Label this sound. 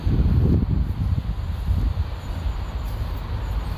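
wind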